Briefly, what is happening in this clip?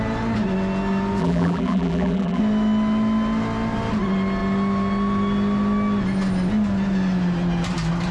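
Hyundai i30 N TCR race car's turbocharged four-cylinder engine at racing speed, heard from inside the stripped cockpit: the revs climb steadily and drop back at each gear change, several times, over a loud, steady drone.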